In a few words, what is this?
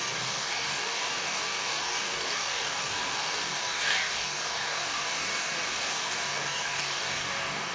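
metal buckets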